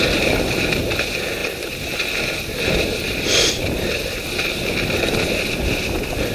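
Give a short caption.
Mountain bike rolling along a snow-covered track: a steady rush of tyre noise on the snow and riding noise from the bike.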